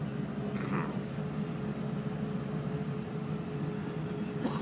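Auto-rickshaw engine running steadily under way, heard from inside the open passenger cabin, with a steady hum and road noise.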